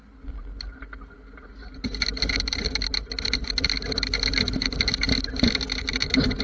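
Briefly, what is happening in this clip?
Pickup truck towing a flatbed trailer: the engine runs.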